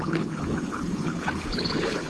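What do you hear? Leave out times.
Water sloshing and splashing around people wading with a fishing net, with scattered small clicks.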